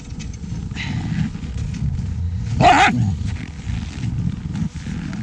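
Husky sled dogs playing on the snow, with one loud short dog cry about two and a half seconds in that falls in pitch, over a steady low rumble.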